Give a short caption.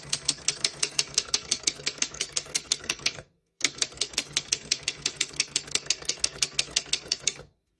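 A 1935 Underwood No. 11 manual typewriter being typed on quickly.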